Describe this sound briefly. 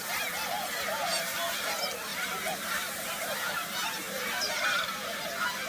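Many geese honking at once, their calls overlapping without a break.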